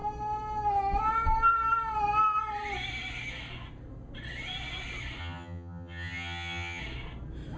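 Domestic cat giving a long, wavering yowl, then hissing three times, each hiss about a second long, then starting another long yowl that falls in pitch near the end. These are the defensive threat sounds of a cat facing something it fears.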